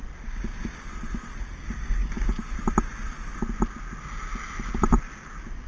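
Mountain bike riding downhill on a wet road: tyres hiss on the wet surface, wind rumbles on the microphone, and the bike rattles over bumps. Two sharper knocks come about three and five seconds in.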